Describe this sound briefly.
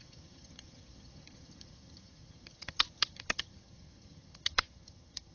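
Wood campfire burning, with irregular sharp pops and crackles from the logs over a low steady rumble.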